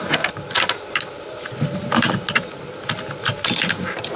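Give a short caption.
Saw chain of a small Parkside petrol chainsaw being fitted by hand around the drive sprocket and guide bar: scattered light metallic clicks and rattles of the chain links, a few at a time and irregularly spaced.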